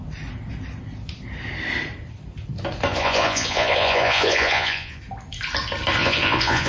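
Tap water running and splashing over a safety razor head as it is rinsed, in two spells of about two seconds each with a short break between.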